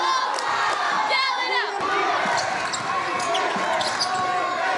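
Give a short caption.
Basketball game sound in a gym: a crowd of many voices shouting and cheering, with a basketball bouncing on the hardwood court.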